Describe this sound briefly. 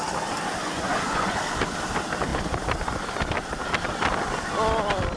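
Steel inverted roller coaster (Talon, a Bolliger & Mabillard) running through its course: a steady roar of wind and train on the track, with riders' screams and yells rising and falling at intervals.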